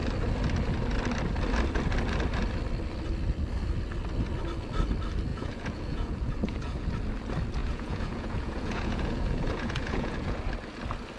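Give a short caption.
Scor 4060 Z ST electric mountain bike ridden on a rough dirt trail.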